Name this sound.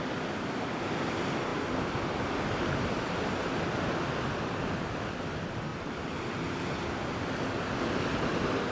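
sea waves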